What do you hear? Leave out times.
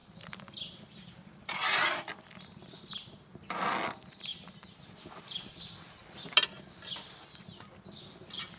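Sporadic clinks and scrapes of a metal ladle and utensils in a large pot of soup, with birds chirping throughout.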